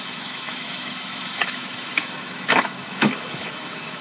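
Peugeot 107's 1.0-litre three-cylinder engine idling with a steady low hum. A few light clicks and knocks come over it; the loudest is a sharp knock about three quarters of the way in.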